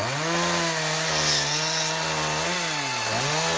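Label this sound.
chainsaw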